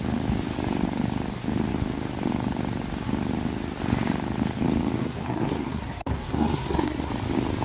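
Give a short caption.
Three-month-old ragdoll kitten purring steadily as it is stroked, a faint, fast-pulsing hum.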